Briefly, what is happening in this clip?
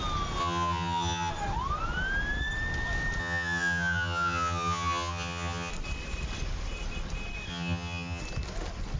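Emergency vehicle siren wailing: each cycle rises quickly, holds.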